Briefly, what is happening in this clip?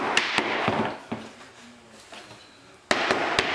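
Mallet blows on steam-softened white oak boat ribs, driving them into bending forms on a wooden jig table.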